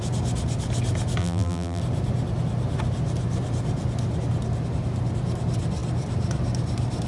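Black oil pastel rubbed back and forth on paper in quick short shading strokes: a faint, steady, scratchy rubbing.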